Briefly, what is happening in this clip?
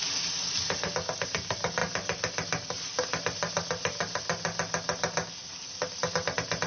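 Chicken pieces and tomatoes sizzling in hot oil in a metal karahi while a spatula stirs and scrapes the pan, frying the tomatoes down until they soften.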